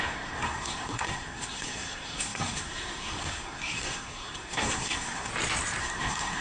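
Scattered sharp clicks and light knocks, the loudest about one and a half seconds in, over faint outdoor background noise.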